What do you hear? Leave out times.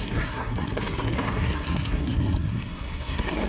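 Wind rushing over a camera microphone along with the clatter and knocking of a bike and its tyres on a rough dirt trail as it is ridden downhill.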